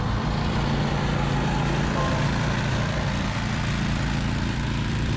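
An engine running steadily at a constant speed, close to the microphone, with heavy wind noise; it cuts off suddenly at the end.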